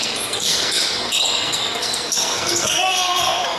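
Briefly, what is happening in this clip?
A basketball game on a hardwood gym court: balls bouncing and short sharp knocks of play, under indistinct voices of players and onlookers calling out, echoing in the large hall.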